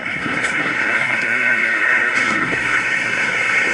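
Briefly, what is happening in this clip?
T-Rex 800 RC helicopter running steadily at speed with a constant high whine, heard up close from a camera on its frame while it still sits on the ground.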